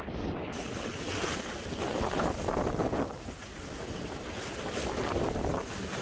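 Wind buffeting the microphone while kiteboarding at speed, with water rushing and splashing under the board.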